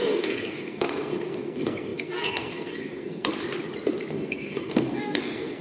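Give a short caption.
Badminton court sounds.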